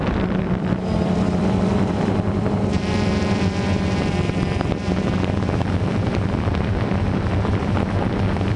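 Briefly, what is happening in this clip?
DJI Phantom II quadcopter's four motors and propellers running steadily in flight, a low hum with a higher whine over it, with wind rushing on the on-board camera microphone.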